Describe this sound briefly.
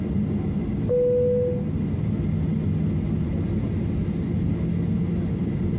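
Airliner cabin noise during the takeoff roll.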